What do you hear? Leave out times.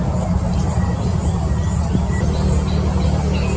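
Outdoor natural ambience.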